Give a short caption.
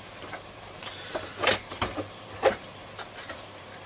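Irregular clicks, knocks and scrapes of a transistor radio's front control panel being pressed and eased back into its case.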